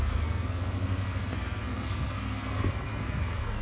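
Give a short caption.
Heavy diesel earthmoving machinery running: a steady low engine drone, with high-pitched squeals coming and going over it several times and a few short clicks and hisses.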